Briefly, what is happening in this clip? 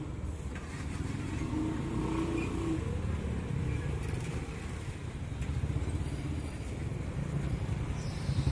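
Motorcycles and small motor vehicles driving across a railway level crossing, engines running and passing close by in a steady low rumble that swells as they go past.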